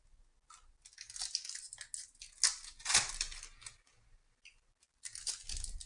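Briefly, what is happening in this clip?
2021 Topps Series 1 baseball hobby card packs being torn open one after another.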